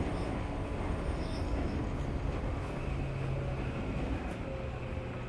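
Running sound inside a JR 115-series electric multiple unit motor car (MoHa 115-362): wheels on the rails and traction motor noise. A steady low hum comes in about halfway through, and the sound eases off slightly near the end.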